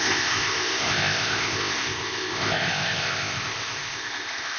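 Fiat Uno's 1.0 four-cylinder petrol engine, with a freshly cleaned and adjusted TLDF carburettor, is revved twice. Each rev rises and falls back, and the engine then settles to a steady idle. A small valve in the cylinder head is making a slight noise, which the mechanic calls nothing serious.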